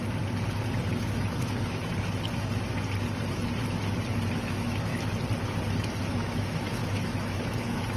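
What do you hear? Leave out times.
Red chicken curry simmering in a nonstick wok, bubbling steadily with a few faint pops, over a steady low hum.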